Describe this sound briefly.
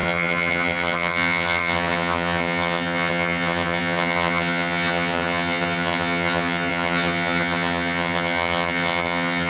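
Radial arm drill running with its twist bit cutting through 3/4-inch T1 steel plate: a steady whine with a grinding cut that holds at an even level.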